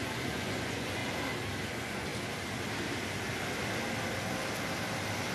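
Steady din of a garment factory sewing floor: many industrial sewing machines running at once, an even mechanical hum with no breaks.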